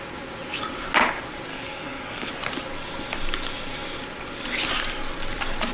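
A person biting and chewing fried chicken, with one sharp crunch about half a second in, then crackling as the crispy breaded skin is pulled apart by hand.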